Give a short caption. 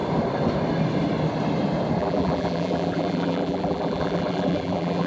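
Passenger train coaches passing close by at speed.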